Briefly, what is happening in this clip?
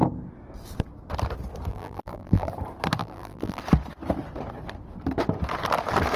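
A taped cardboard shipping box being opened by hand: a utility knife cutting the packing tape.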